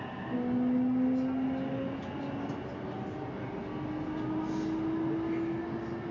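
E233 series 3000-subseries electric train's inverter and traction motors whining as it picks up speed, heard from inside the passenger car: several steady tones rising slowly in pitch over the running rumble of the wheels on the rails.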